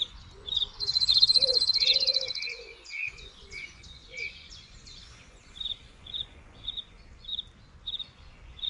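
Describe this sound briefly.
Small birds singing.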